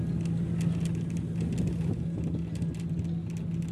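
Inside a moving bus: the engine runs with a steady low hum, over road rumble and scattered light rattles and clicks from the bus body and fittings.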